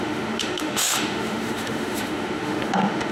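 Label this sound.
power tool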